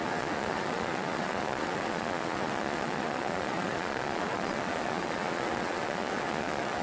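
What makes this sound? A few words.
rain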